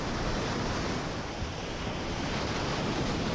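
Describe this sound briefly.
Ocean surf washing on a beach with wind.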